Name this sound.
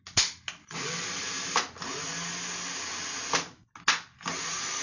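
cordless drill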